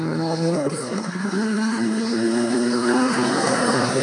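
Mitsubishi Lancer Evolution rally car's turbocharged four-cylinder engine under hard acceleration on a gravel stage, getting steadily louder as it approaches. The engine note wavers and drops about a second in, like a gear change, then holds and slowly climbs. A hiss of tyres on gravel builds near the end.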